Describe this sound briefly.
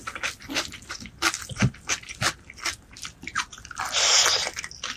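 Close-miked eating: wet chewing and crunching with a dense run of quick mouth clicks, from mouthfuls of braised pork leg and a crisp raw green vegetable dipped in chili sauce.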